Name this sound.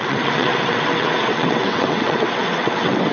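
boat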